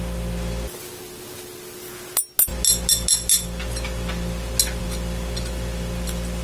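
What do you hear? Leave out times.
Sharp metallic clinks of a steel ice pick against its brass tube sheath as it is drawn out.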